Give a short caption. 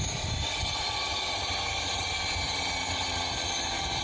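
Small homemade steam turbine spinning with a whine that slowly falls in pitch, over the steady hiss of exhaust steam venting from it. It is the sign of the woodstove boiler's steam running short: the heat source is too small to keep the turbine going.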